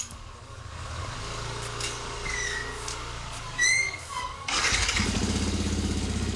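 Yamaha WR155R's single-cylinder engine is electric-started about four and a half seconds in, catches at once and settles into an even, pulsing idle through a Radamel Racing aftermarket exhaust.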